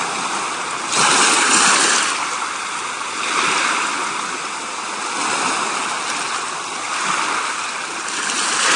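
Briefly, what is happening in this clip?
Ocean waves breaking on a beach.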